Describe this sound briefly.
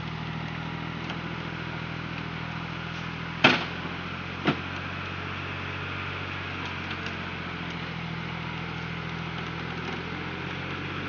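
New Holland TT60 tractor's diesel engine running steadily under load while it pulls a log-laden sled up a slope on a cable.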